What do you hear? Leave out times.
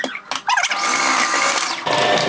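Electric food processor running, its grating disc shredding chunks of sweet potato pushed down the feed tube.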